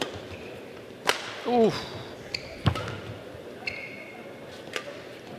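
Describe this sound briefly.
A long badminton rally.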